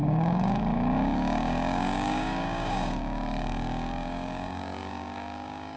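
Ford S550 Mustang's V8 accelerating hard, its revs climbing, dropping briefly about two and a half seconds in as it shifts up, then pulling again while the sound fades away.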